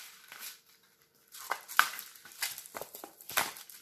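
Rustling and crinkling of plastic packaging and a diamond-painting canvas being handled, in short irregular bursts with a brief pause about a second in.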